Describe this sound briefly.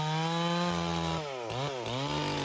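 Stihl MS 440 two-stroke chainsaw running at high revs while cutting wood.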